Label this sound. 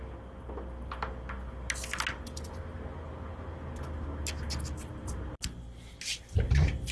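cat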